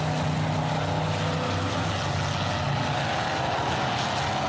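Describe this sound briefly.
Several stock cars racing around a short paved oval, their engines running hard, with the pitch of several engines rising and falling together as the cars go through the turns and along the straights.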